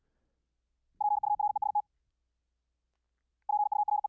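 High-speed Morse code (CW) from the QRQ training program at about 74 words per minute: a clean sine-wave tone regenerated by the sineCW plugin, keyed in two short words of rapid beeps, one about a second in and another starting near the end.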